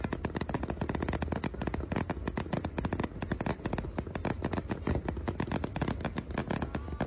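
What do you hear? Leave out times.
Fireworks going off: a few single bangs.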